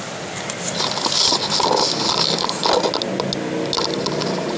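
Irregular rustling, scraping and clicking from close handling, starting about a second in and stopping shortly before the end, over a steady low hum.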